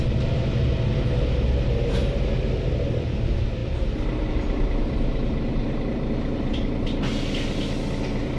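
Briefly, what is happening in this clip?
Mercedes-Benz Citaro C2 city bus heard from inside the passenger cabin while under way: a steady engine and drivetrain hum with road rumble.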